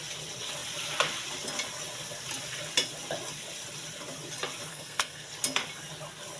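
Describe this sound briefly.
Meat sizzling in a frying pan while it is stirred with a metal spatula: a steady hiss of frying, broken by irregular scrapes and clinks of metal on the pan.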